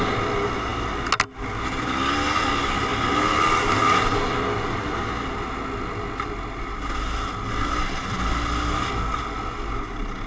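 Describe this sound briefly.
Kawasaki KX500's two-stroke single-cylinder engine running as the dirt bike is ridden, its revs rising and falling.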